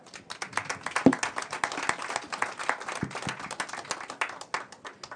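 A small audience applauding, starting about half a second in and fading out near the end.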